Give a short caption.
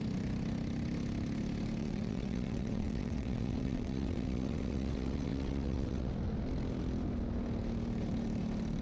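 Briggs & Stratton LO206 single-cylinder four-stroke kart engine running at racing speed, heard from on board the kart.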